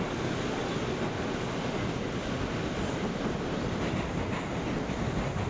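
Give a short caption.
Bombardier R179 subway car running between stations, heard from inside the car: a steady, loud rumble of wheels on the rails.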